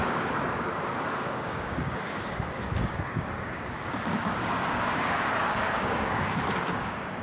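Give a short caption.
Road traffic: several cars pass one after another, each swelling and fading away.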